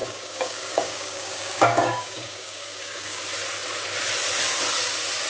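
Raw chicken pieces landing in hot oil and onion-masala in an aluminium pressure cooker pot, sizzling, with a few light knocks early and a louder brief knock about one and a half seconds in. The sizzle swells and grows steadier through the second half.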